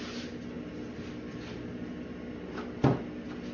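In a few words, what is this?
plastic clip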